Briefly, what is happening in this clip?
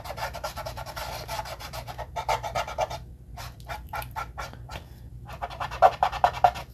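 Cotton swab rubbing over a plastic model ship hull in repeated back-and-forth strokes, wiping off and blending acrylic rust wash.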